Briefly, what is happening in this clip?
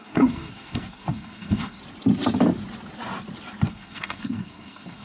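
Claw hammer driving nails into wooden planks: short bursts of quick blows.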